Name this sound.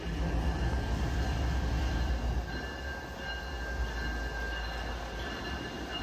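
crossing bell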